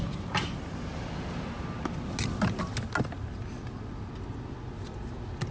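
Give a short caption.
Scattered sharp clicks and knocks from handling around a car's door and footwell.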